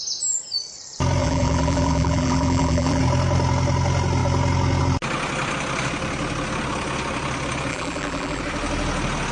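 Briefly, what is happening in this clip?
Steady truck engine running sound, laid over in blocks that cut in and out abruptly.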